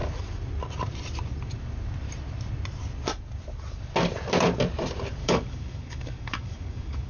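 Micrometers and their cases knocking and clattering as they are handled and set in a tool drawer. There is a sharp knock about halfway in, a quick cluster of knocks about a second later and one more shortly after, over a steady low hum.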